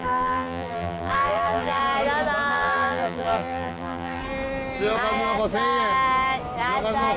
Soundscapes > Urban
Ueno fishmarket (Tokyo)
Recorded in Ueno Fishmarket Tokyo 2015. With recorder Sony PCM D50 <3.
ambience, ambient, field-recording, fishmarket, japan, lively, market, people, taiko, tokyo, ueno